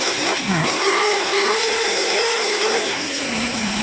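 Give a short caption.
Small high-revving RC car engine running without a break, its pitch climbing and dropping as the throttle is blipped.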